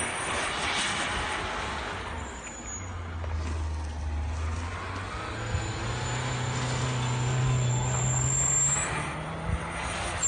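Engine of a Subaru SUV revving up and down as it spins doughnuts in deep snow, with its wheels spinning and throwing snow.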